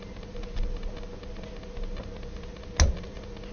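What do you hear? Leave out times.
Handling noise from wiring inside a dryer: fingers moving a wire and plastic connector around the drive motor.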